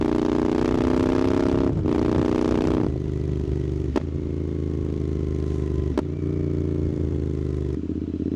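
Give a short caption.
Royal Enfield 650 parallel-twin running through a Red Rooster aftermarket exhaust while the motorcycle is ridden. The engine note climbs through the gears and drops at each change.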